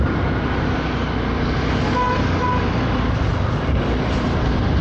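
Wind and road noise from riding a scooter along a busy city road, with a steady low rumble of passing traffic. Short beeps sound around the start and twice about two and a half seconds in.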